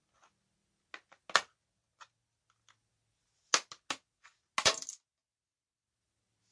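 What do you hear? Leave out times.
Plastic back cover of a cheap tablet being pried off by hand, its snap clips popping loose in a string of sharp clicks and cracks.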